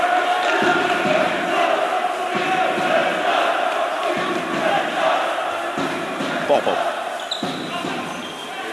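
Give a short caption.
Live handball game sound in an indoor sports hall: the ball bouncing on the court with shouts from players and a small crowd.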